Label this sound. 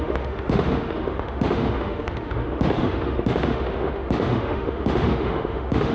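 fireworks cake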